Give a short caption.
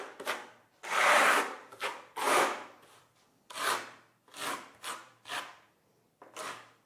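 Steel notched trowel scraping across wet lime mortar (calcina T6), combing it into ridges.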